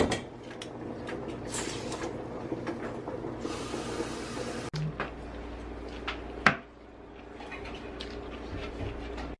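Metal tongs clinking against a stainless steel steamer pot as steamed kale is lifted out, over a steady kitchen hum, with a brief hiss near the middle and a few sharp clicks later on.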